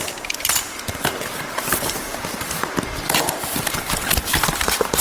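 Cardboard box being slit open with a utility knife and handled: irregular sharp clicks, scrapes and taps of blade, tape and cardboard, with the lid flap pulled open near the end.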